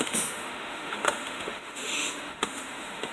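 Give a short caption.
Hard-top slime being pressed and stretched by hand, giving a string of sharp, irregular clicks and small pops.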